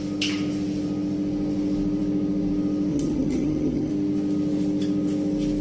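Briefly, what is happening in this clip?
A steady mechanical hum.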